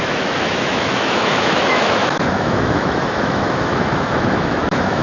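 Sea surf washing onto a sandy beach, a steady rushing with some wind on the microphone; the high hiss drops away about two seconds in.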